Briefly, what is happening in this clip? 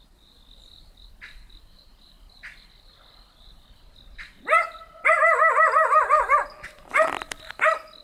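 A dog barking.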